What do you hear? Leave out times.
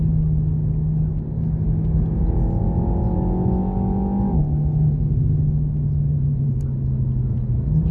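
Renault Mégane RS Trophy's turbocharged four-cylinder engine pulling hard on track, heard from inside the cabin over tyre and road noise.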